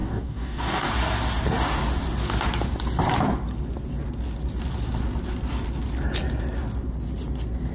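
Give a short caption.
Soft rustling and crinkling in several short stretches as a bag of silicon carbide grit is handled and the grit is worked onto wet J-B Weld epoxy on a pistol grip and pressed in by hand.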